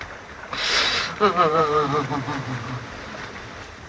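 A man's voice: a sharp, breathy sound about a second in, then a short, wavering moan that falls in pitch and fades.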